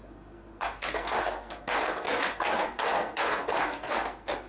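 Audience of seated people clapping together on cue. The claps start about a second in, come in quick runs, and stop near the end, with a few claps from the back falling late.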